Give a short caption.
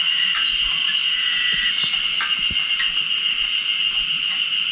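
Insects calling in a steady, unbroken high-pitched chorus, with a few faint ticks.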